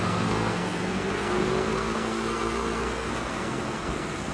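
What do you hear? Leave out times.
Road traffic passing through a city square, a steady hum of cars.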